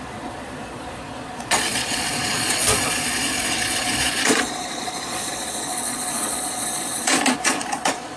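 Technics RS-M51 cassette deck transport. A key clunks down and the tape whirs as it fast-winds for about three seconds, then stops with a sharp clunk. A faint steady hum follows, then a quick run of four or five key clunks near the end as play is pressed.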